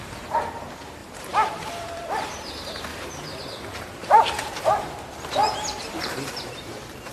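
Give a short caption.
Cutlass (machete) chopping through weeds and plant stems.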